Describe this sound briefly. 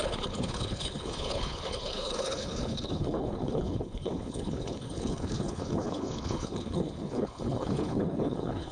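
Wind rushing over the microphone together with the road noise of a moving car, a steady dense rush with no clear engine note.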